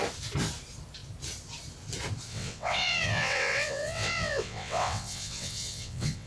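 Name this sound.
cat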